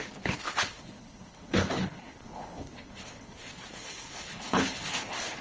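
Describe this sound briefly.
Hand-handling of packaging during unpacking: paper and plastic wrap rustling and polystyrene foam rubbing and knocking, in irregular rustles with scattered sharp taps.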